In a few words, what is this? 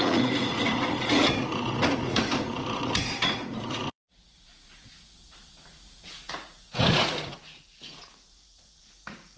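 drill press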